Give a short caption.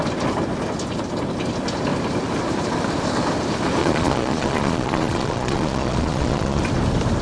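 Steady rain falling.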